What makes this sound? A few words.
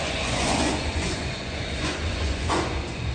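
trowel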